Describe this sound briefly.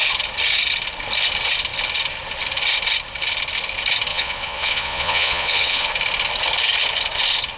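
Off-road vehicle travelling down a rough dirt trail: steady running noise with constant irregular rattling and clattering as it jolts over the bumps.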